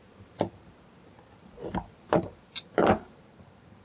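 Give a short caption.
Steel pliers clicking and clanking against the rusty hardware of an old vise's lead screw as it is worked apart: about a dozen irregular sharp metal clicks, a few short clanks in between.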